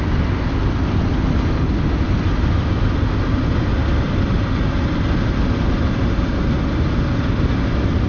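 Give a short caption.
A Honda 400X motorcycle's parallel-twin engine running at steady road speed under heavy wind noise, its pitch drifting gently up and down.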